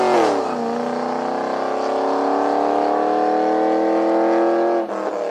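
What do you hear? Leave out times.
Car engine accelerating hard.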